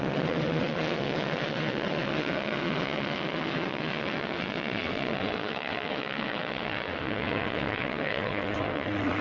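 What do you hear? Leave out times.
Airbus A380-841's four Rolls-Royce Trent 970 turbofans on landing approach: a loud, steady jet engine rumble and hiss.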